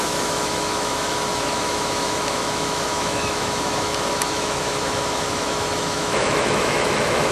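Liebherr LR11000 crawler crane's engine running steadily, a mechanical hum with a steady whine in it. About six seconds in, the whine stops and the noise turns louder and rougher.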